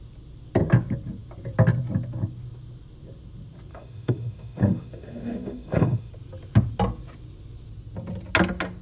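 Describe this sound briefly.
Irregular knocks, clicks and taps as a mobile ham radio body is handled and fitted onto its mounting bracket under a car seat, over a faint steady low hum.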